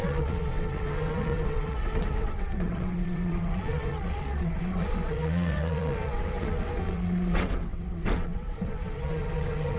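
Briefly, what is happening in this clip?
Komatsu WA40 wheel loader's diesel engine running while clearing snow, its pitch rising and falling as it works.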